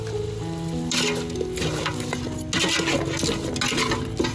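A utensil stirring and scraping food in a cooking pan, in short clattering strokes about a second in, again around three seconds in, and near the end.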